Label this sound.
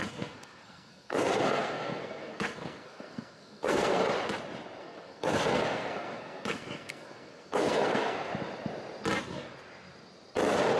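fireworks cake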